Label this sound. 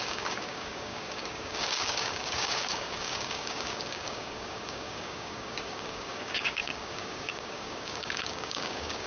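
plastic bag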